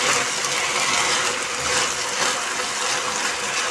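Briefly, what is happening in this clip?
A spatula stirring and scraping sugar-syrup rice around a nonstick kadhai over a steady hiss, the syrup drying out on high heat.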